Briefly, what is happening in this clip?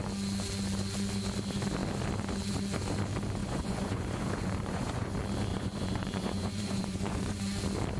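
Quadcopter drone's electric motors and propellers humming steadily close to its onboard microphone, with a thin high whine over the hum and wind noise on the mic.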